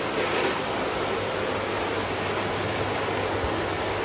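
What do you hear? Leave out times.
Bosch BGS21X320 bagless canister vacuum cleaner running steadily, a rush of air with a thin high whine, as its floor nozzle is pushed over a laminate floor.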